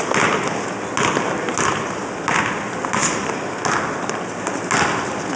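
Basketball dribbled on a hardwood gym floor: a string of sharp bounces, roughly one every two-thirds of a second.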